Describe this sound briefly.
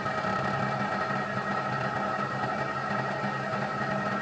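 TOS FNK25A milling machine running with a steady whine as its face-mill cutter takes a light spring pass, with no added depth, across an aluminium three-cylinder cylinder head to finish the resurfacing.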